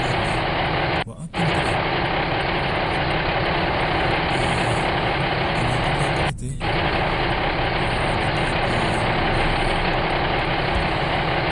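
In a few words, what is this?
vehicle engine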